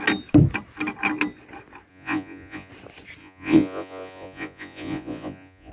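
A hand wrench clicking and scraping on the alternator mounting bolts as it is fitted and worked in short, irregular strokes, metal tapping on metal.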